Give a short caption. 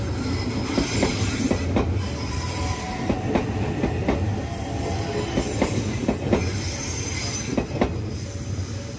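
Odakyu Line commuter train running through a level crossing.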